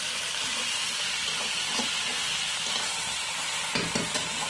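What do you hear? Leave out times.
Duck pieces sizzling steadily as they fry in spices in a steel wok.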